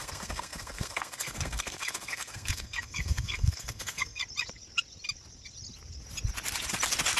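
Irregular footsteps on grass and soft ground, with a patter of small clicks and a few low thuds.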